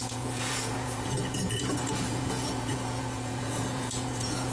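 Small clicks and clinks of the glass magic eye tuning-indicator tube and its metal mounting as it is handled and pushed back into place: a couple of ticks at the start, a cluster about one and a half seconds in, and one sharp click near the end.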